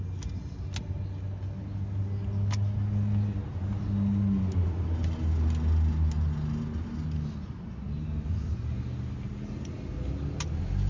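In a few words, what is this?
traffic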